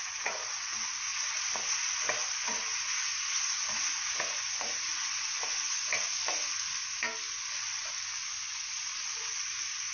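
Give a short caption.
Vegetables sizzling in hot oil in a metal wok while a wooden spatula stirs and tosses them, with frequent short clicks and scrapes of the spatula against the pan.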